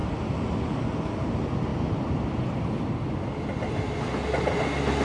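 A train running on railway tracks, its low rumble growing louder over the last second or two.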